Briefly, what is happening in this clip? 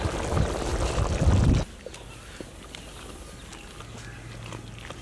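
Rural outdoor ambience of birds chirping.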